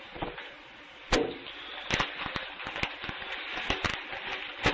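A series of about seven sharp knocks and clicks at uneven intervals over a faint hiss, the first, about a second in, the loudest.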